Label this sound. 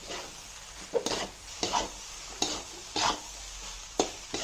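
stir-frying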